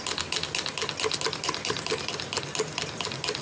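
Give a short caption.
Plastic lotion pump dispenser pressed over and over, rapid clicking as lotion squirts out.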